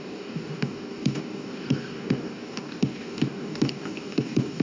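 Stylus tip tapping and clicking on a tablet's glass screen during handwriting: a run of short, light, irregular taps that come faster in the second half.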